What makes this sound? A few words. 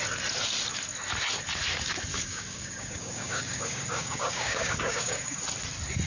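dog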